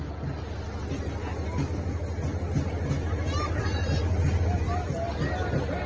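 Low, steady engine rumble of a vehicle running at low revs, swelling a little louder about two thirds of the way through, with crowd chatter over it.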